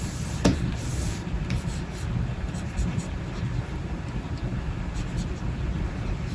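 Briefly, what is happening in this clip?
Wacom Cintiq 24 Pro stylus nib scratching in short, faint strokes across the pen display's screen.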